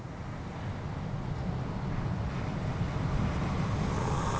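A slurp of hot pho broth sipped from a ladle near the end, over a steady low rumble of wind and surf.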